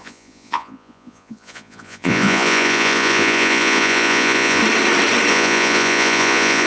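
A few faint clicks, then a countertop blender switches on about two seconds in and runs at a steady high speed, puréeing smoked cauliflower soup in its plastic jug.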